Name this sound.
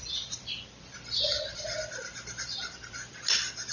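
paintbrush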